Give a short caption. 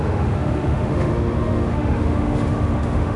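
Volvo B7TL double-decker bus's six-cylinder diesel and ZF automatic gearbox running as the bus drives along, heard from inside the passenger saloon. The engine note steps and shifts in pitch a few times.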